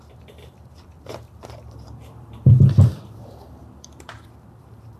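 Hand disassembly of a Graco Fusion PC spray foam gun handle: small clicks of metal and plastic parts as the safety stop assembly is worked off the back, with a short cluster of louder knocks about halfway through.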